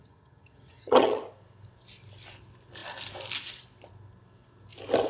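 Kitchen knife chopping bunches of fresh herbs on a cutting board: a sharp chop about half a second in, a longer crunchy cut through the stalks around the middle, and another sharp chop near the end.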